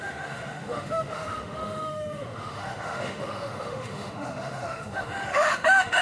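Roosters crowing and clucking, with one loud, close crow in several parts near the end.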